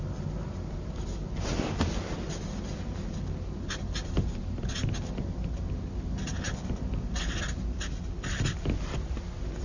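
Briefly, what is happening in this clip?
Marker pen writing digits by hand, a quick irregular run of short scratchy strokes, over a steady low room hum.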